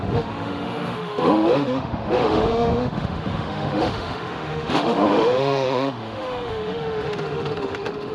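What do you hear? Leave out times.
Motocross dirt bike engines revving hard on the track, the pitch climbing and dropping again and again as the riders open the throttle and shift.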